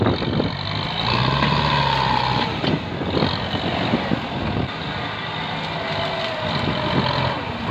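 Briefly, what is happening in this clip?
Kubota tractor's diesel engine working under load as its front blade pushes over brush and small trees. The engine pitch rises and falls as the load changes, with scattered cracks over it.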